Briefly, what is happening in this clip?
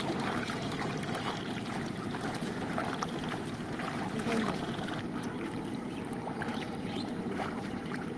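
Feet wading through the shallow water and mud of a flooded rice paddy.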